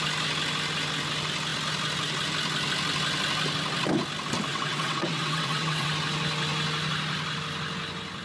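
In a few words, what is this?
diesel engine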